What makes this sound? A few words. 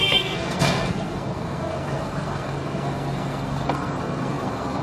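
road traffic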